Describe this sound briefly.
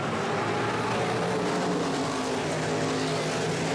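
Several IMCA Stock Car V8 engines racing together, their overlapping notes rising and falling in pitch as the cars accelerate and lift around the oval.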